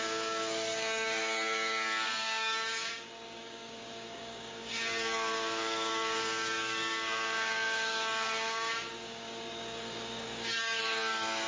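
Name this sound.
router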